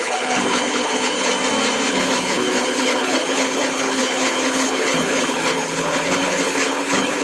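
Electric countertop blender running steadily, churning eggs, lemon juice, sugar and soybean oil that are thickening into mayonnaise; its hum shifts in pitch now and then.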